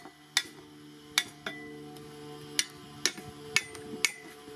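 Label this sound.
hammer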